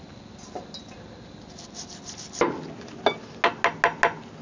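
A vintage Barient 22 winch being worked on by hand: after a quiet stretch, a quick run of five or six sharp metallic clicks and clinks about three seconds in.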